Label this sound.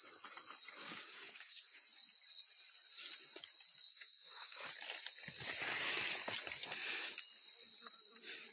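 insects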